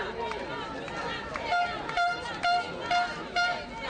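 A horn sounds five short, even toots, about two a second, starting a little under two seconds in, over the chatter of a walking crowd.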